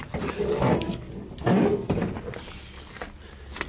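Clunks from a 1964 Oldsmobile Jetstar 88's steel door and latch being worked: three sharp knocks in the first two seconds, then quieter handling noise.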